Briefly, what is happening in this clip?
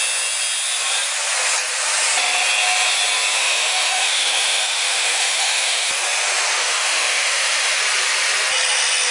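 Angle grinder with a thin cut-off disc cutting through an old steel planer blade: a loud, steady grinding screech with a few abrupt changes in tone.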